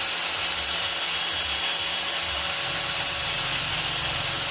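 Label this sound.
angle grinder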